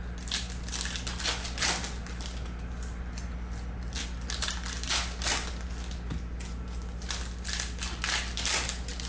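Foil wrappers of Upper Deck SP Authentic Hockey packs crinkling in irregular bursts as the packs are picked up and handled, over a low steady hum.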